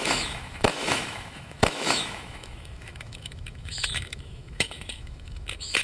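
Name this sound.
pistol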